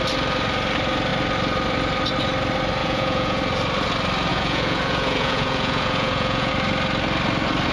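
A small engine running steadily with an even hum that does not change.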